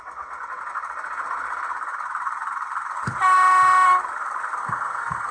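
Sound-fitted OO gauge Hornby Sentinel diesel shunter model: its LokSound 4 Micro decoder plays a steady diesel engine sound through the small on-board speaker, with a horn blast lasting just under a second about three seconds in.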